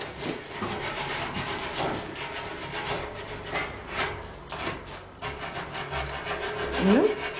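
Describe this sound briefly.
Wooden pine board segments rubbing and scraping against each other and against a metal grill hood as they are worked into place to form a ring.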